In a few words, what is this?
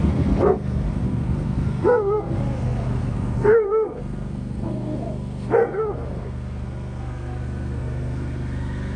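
dog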